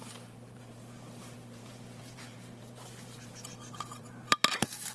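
Steady low electrical hum in a welding shop, then a short cluster of sharp clicks and knocks near the end from handling close to the microphone, as a welding screen is brought over the camera.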